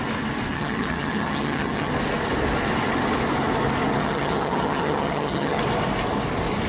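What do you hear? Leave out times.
Tap water running steadily, an even rushing sound that swells a little and eases again.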